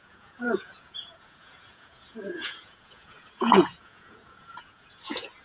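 An insect, cricket- or cicada-like, trilling steadily in a very high pitch with rapid pulses. A few brief, faint bits of voice come through.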